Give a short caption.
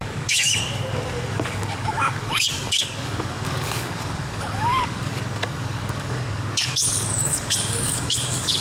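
Baby long-tailed macaque crying in distress.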